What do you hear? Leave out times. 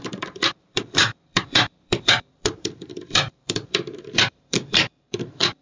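Small neodymium magnet balls clicking sharply as strips and blocks of them are snapped onto a flat slab of balls.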